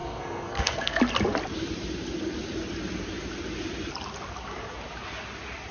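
Hot-spring bath water trickling and lapping steadily, with a few splashes about half a second in as someone moves in the water.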